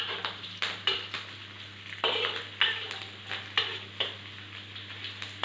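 Steel spatula scraping and turning onions, garlic, ginger and curry leaves in a wok, with irregular strokes over a steady sizzle of the aromatics frying in hot oil.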